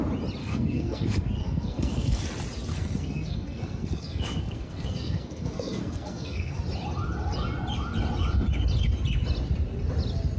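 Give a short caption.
Small birds chirping and calling again and again, over a steady low rumble.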